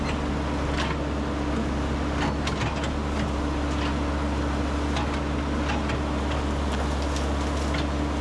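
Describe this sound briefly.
Caterpillar 312 hydraulic excavator's diesel engine running steadily under load while its bucket pushes through dense brush, with frequent sharp cracks and snaps of branches breaking.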